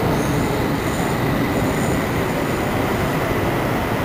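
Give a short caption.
London Underground electric train pulling out of the platform: a loud, steady rumble of wheels on rail.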